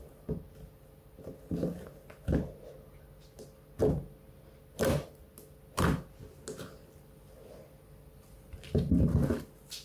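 Glitter slime being pressed and kneaded by hand, giving irregular wet clicks and pops, the loudest about three and a half, four and a half and five and a half seconds in. Near the end, a quick run of clicks as the slime is pulled and stretched.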